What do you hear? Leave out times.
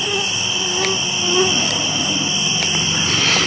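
Night chorus of crickets: a steady, continuous high-pitched trilling at two pitches.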